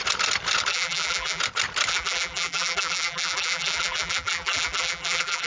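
A fast, even run of light, sharp clicks, about nine a second, that stops shortly before the end.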